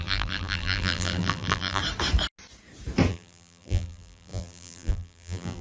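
For about three seconds, a dense hiss over a low rumble. Then it cuts off abruptly, and a cat pouncing on a soft bedspread makes a few soft thumps and rubs, spaced about a second apart.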